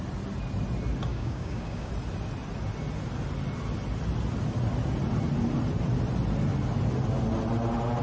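Steady city road traffic rumble, with one passing vehicle's engine note standing out from about seven seconds in until near the end.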